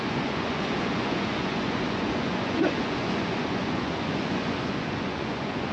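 Steady, even rushing outdoor noise, with one short pitched sound about two and a half seconds in.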